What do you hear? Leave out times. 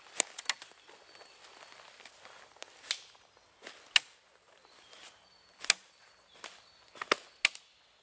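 Sharp, separate cracks of dry wood, about a dozen in all and a few in quick pairs.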